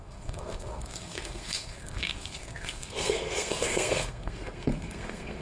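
A person chewing a mouthful of spicy sauced fried chicken close to the microphone: irregular wet chewing with a few sharp clicks.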